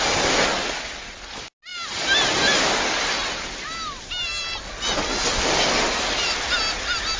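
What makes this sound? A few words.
ocean waves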